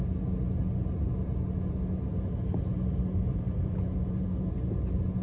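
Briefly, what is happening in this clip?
Embraer E195 cabin noise while taxiing: the GE CF34 jet engines at taxi idle make a steady hum and rumble.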